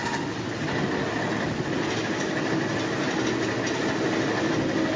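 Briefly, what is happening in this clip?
Metal-forming press and workshop machinery running.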